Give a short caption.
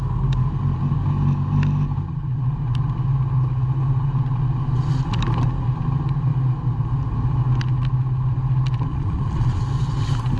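ATV engine running steadily under way, heard from the machine itself, with occasional short knocks and rattles from the rough trail.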